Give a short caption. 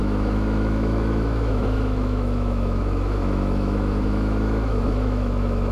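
BMW GS Adventure motorcycle engine running under way, heard from the rider's seat with wind noise, its note shifting up and down with the throttle.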